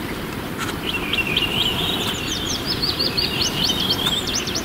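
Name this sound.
songbird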